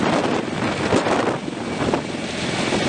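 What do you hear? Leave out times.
Sikorsky CH-53E Super Stallion heavy-lift helicopter close overhead with an external sling load: loud, rough rotor and turbine noise.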